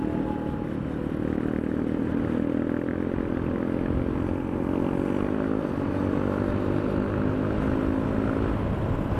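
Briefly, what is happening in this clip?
Honda Beat 110 FI scooter's small single-cylinder four-stroke engine running while riding in traffic.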